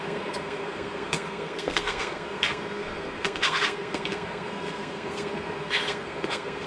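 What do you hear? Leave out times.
Steady background hum with a handful of short rustles and clicks from a plastic food container and its lid being handled.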